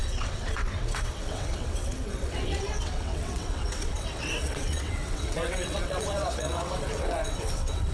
Soundscapes > Urban
Bell Sounds, Temple in Bangkok, Thailand (Feb 23, 2019)
Metal bell sounds recorded in a temple environment in Bangkok, Thailand. Includes surrounding temple ambiance.